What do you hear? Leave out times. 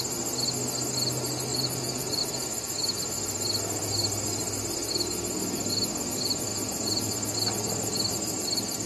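Chorus of evening insects.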